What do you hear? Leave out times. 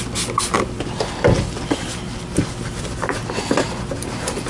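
Cloth rubbed and scrubbed against the hard plastic housing of a Miele canister vacuum to clean off paint marks: irregular scratchy rubbing strokes and small knocks of the hand and housing.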